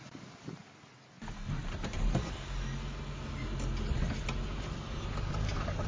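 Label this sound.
off-road vehicle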